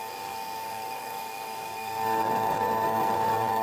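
Steady cabin hum of a Sting S3 light-sport aircraft in level cruise, heard through the intercom: a drone of several fixed tones that gets louder about halfway through.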